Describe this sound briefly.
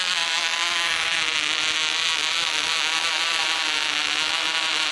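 Vintage OK Cub .049 two-stroke glow engine running flat out on a model glider's nose, a high buzz whose pitch wavers.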